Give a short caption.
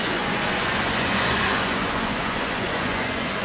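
Road traffic.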